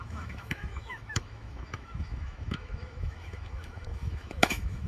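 A cricket bat striking a ball once, a sharp crack about four and a half seconds in, with a fainter knock about one and a half seconds in, over a steady low rumble.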